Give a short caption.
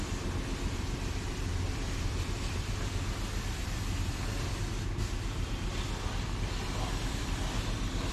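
A steady, engine-like drone under a constant rushing noise, unchanging throughout.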